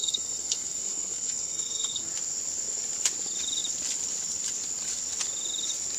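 Insects in an orchard: a steady high-pitched drone, with a short trill repeating about every two seconds. A few faint clicks are mixed in.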